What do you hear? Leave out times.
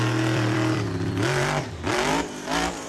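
Monster truck engine at high revs.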